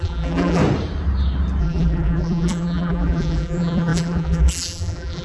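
A few separate knocks and clunks, the sharpest about half a second in and around two and a half, three and a half and four and a half seconds in, over a steady low hum.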